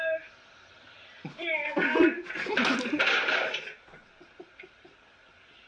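A burst of voice and laughter, with noisy, clattering sounds mixed in, about one and a half seconds in and lasting about two seconds.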